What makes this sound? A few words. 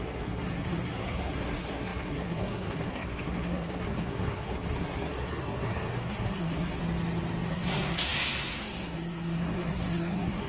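subway train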